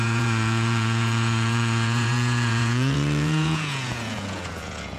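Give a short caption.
Gas-powered ice auger engine drilling through lake ice.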